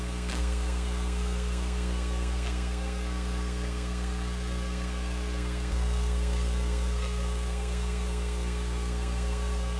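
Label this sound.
mains hum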